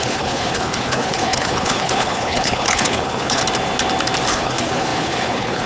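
Computer keyboard being typed on: a faint scatter of key clicks that stops about four and a half seconds in, over a faint steady hum.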